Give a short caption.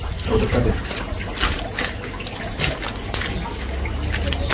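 Water splashing and dripping in a small garden fish pond being cleaned by hand.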